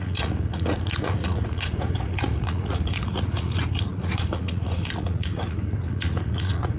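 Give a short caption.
Close-miked chewing of a breaded cheese chicken nugget: many small crunches and wet mouth clicks.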